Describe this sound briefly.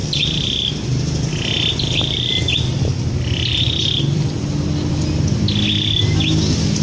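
Animal calls from the trees.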